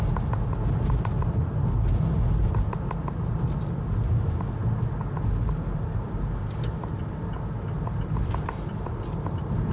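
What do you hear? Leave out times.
Steady low road and engine rumble of a car driving along, heard from inside the cabin, with scattered light clicks.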